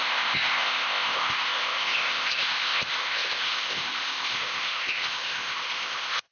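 Potatoes and greens frying in oil in a metal wok, a steady sizzling hiss as they are stirred and tossed with a metal spatula, with a few light scrapes of the spatula on the pan. The sound cuts off suddenly shortly before the end.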